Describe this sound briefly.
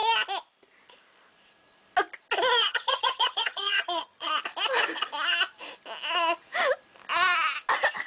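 A 10-month-old baby's giggling laughter in repeated fits, each run of laughs set off by short, sharp coughs from a person nearby.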